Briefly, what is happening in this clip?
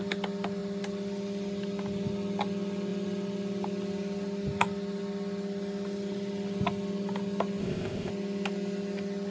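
Steady electrical hum, with scattered sharp clicks and taps of the vacuum cleaner's plastic housing being handled, unlatched and pried apart with a screwdriver.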